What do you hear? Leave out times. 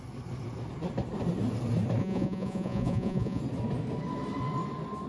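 Hiroden Green Mover low-floor articulated tram passing close by, its wheels rumbling on the rails.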